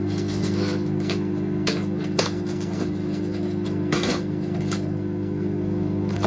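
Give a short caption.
A steady low hum from a running kitchen appliance, with scattered light clicks and taps.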